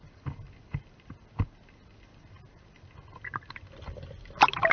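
Water sloshing and slapping at the surface: a few short, low slaps in the first couple of seconds, then louder splashing about four and a half seconds in.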